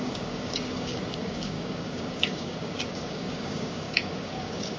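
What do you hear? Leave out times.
A person chewing a tortilla wrap, wet mouth sounds with a few short clicks scattered through, over a steady faint hum.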